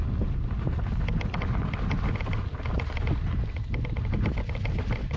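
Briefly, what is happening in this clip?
Heavy wind rumble on the microphone as an electric unicycle rides down a rough dirt trail, with quick clusters of rattling clicks as it jolts over the rocks and ruts.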